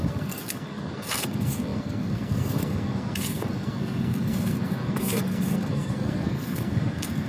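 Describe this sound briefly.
A metal garden shovel scraping into loose soil and dirt sliding off the blade into a wheelbarrow, about six short scrapes over a steady low rumble.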